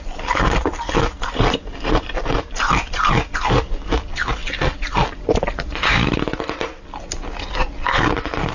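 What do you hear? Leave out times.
Soft freezer frost being bitten and chewed: a dense, continuous run of fine crunches and crackles, with a few louder bites standing out.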